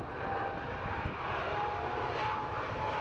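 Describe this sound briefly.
Jet aircraft engines running loud and steady.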